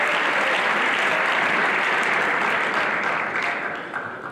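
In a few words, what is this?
audience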